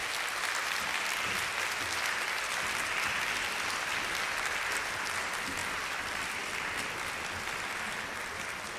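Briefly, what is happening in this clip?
Concert-hall audience applauding steadily, greeting the choir as it walks onto the stage.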